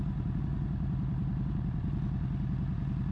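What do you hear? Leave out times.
Motorcycle engines idling at a standstill: a loud, steady, pulsing low rumble.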